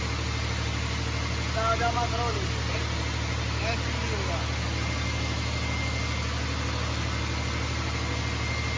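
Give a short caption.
A steady, loud low drone from an idling engine or similar motor, unchanging throughout, with faint voices in the background.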